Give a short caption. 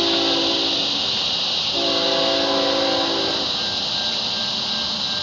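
Distant locomotive air horn sounding the crossing signal. Two long blasts.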